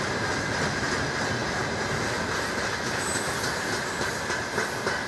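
Freight train wagons rolling past on the rails, a steady dense rumble and clatter of wheels with a faint high squeal from the wheels over it.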